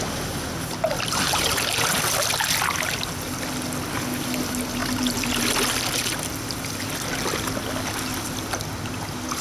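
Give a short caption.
Water splashing around a kayak in about half a dozen separate bursts, from the paddle and hull moving in the river.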